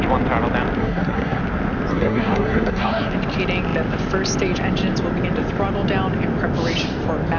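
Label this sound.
rocket engine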